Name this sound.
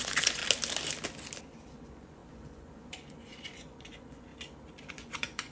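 plastic bag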